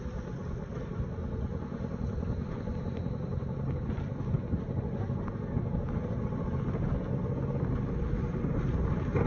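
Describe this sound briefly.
Bobsled-style mountain coaster car running fast down its steel rail track.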